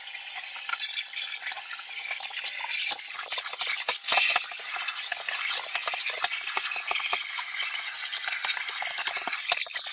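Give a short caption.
Canister vacuum cleaner running.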